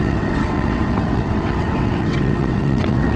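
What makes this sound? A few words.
footsteps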